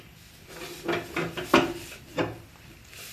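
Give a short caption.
Irregular light clicks and knocks of a metal bathtub drain stopper being handled and tapped against the drain opening.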